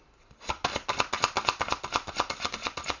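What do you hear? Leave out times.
A deck of tarot cards being shuffled by hand.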